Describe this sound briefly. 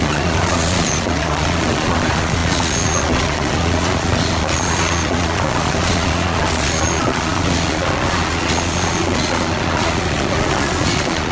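Automatic pouch filling and packing machine (HC-150n) running, with a steady mechanical hum and regular clacks.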